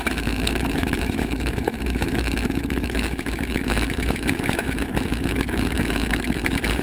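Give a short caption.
Steady rushing wind over an action camera's microphone on a moving mountain bike, mixed with the rumble of tyres on a dirt forest trail and the rattle of the hardtail bike over bumps.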